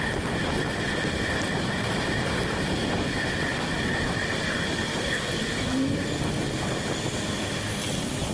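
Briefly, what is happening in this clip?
Steady rushing noise of wind and wet road from a bicycle-mounted camera riding through rain, with a faint steady high whine running through it.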